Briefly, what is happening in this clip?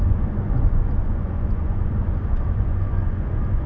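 Steady road and wind noise inside a car cruising at highway speed, about 65 mph, picked up by the dashcam's own microphone.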